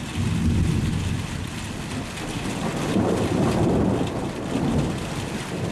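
Thunder rumbling, swelling to its loudest about two and a half to three and a half seconds in and then fading, over steady rain.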